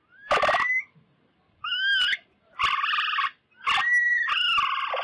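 Coypu (nutria) calling: a series of about five loud, high calls in quick succession with short gaps between, some gliding upward in pitch.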